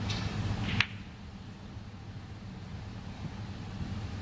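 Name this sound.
snooker balls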